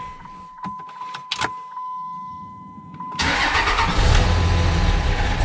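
A 2005 Dodge Ram's 5.9 L Cummins turbo-diesel, heard from inside the cab. It is off at first, with a few clicks and a faint steady tone, then starts suddenly about three and a half seconds in and runs steadily at idle.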